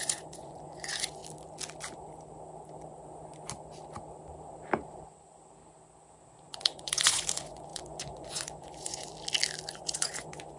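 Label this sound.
foam beads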